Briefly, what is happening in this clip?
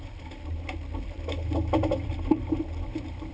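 Sound on board a fishing boat at sea: a steady, pulsing low rumble of engine and wind on the microphone, under a hiss of wind and water spray, with scattered knocks on the boat.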